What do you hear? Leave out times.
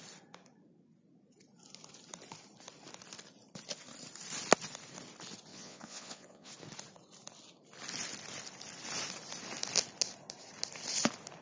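Dry conifer needles and twigs rustling and crackling as a hand rakes through the forest-floor litter around porcini mushrooms, with sharp cracks here and there.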